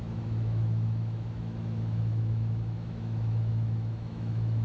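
Steady drone of a Cessna 310's twin piston engines and propellers in cruise-descent on approach, heard in the cockpit with a low hum over hiss. The loudness swells and fades slowly about every second and a half, the beat of two engines turning at slightly different speeds.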